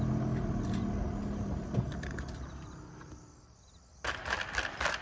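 Campervan engine idling steadily, then fading out. After a short quiet gap, a shopping trolley rattles and clatters as it is pushed across a shop floor.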